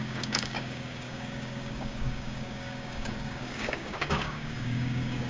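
Jeep Wrangler engine running at a slow, steady crawl as it climbs over boulders, with a few sharp clicks and knocks along the way; the engine note steps up slightly about four and a half seconds in.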